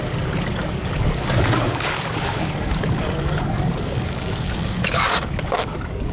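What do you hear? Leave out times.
Boat engine idling with a steady low hum, under wind and water noise along the hull.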